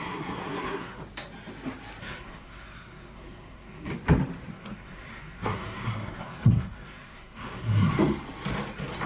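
Knocks and thumps of office furniture being moved and set down as a desk is shifted into place. There is a scraping rumble at first, then a sharp knock about four seconds in, and the loudest thump a couple of seconds later.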